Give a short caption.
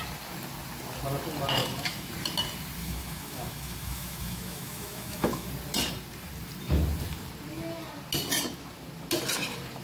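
Sliced breadfruit and green beans sizzling in a metal wok while a utensil stirs and scrapes them. There are a few light clicks early.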